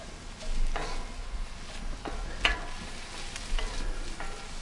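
Ground venison sizzling as it browns in a cast iron skillet, stirred with several sharp scrapes and clinks of a utensil against the pan.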